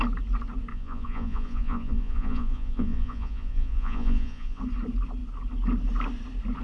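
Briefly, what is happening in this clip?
Steady low wind rumble on the microphone, with choppy water lapping and splashing against a Laser dinghy's hull in irregular slaps.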